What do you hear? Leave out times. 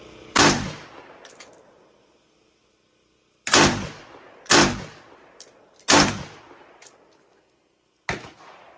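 Gunshots from a firearm at a range.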